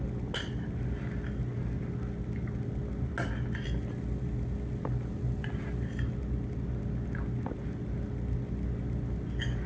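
A toddler's metal spoon clinking and scraping in a bowl of leftover mush, with two sharp clinks about a second and three seconds in and a few lighter taps after. A steady low hum runs underneath.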